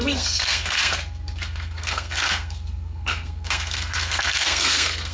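Kraft paper gift wrapping rustling and crinkling as it is pulled open by hand, in several bursts, the longest and loudest about four and a half seconds in.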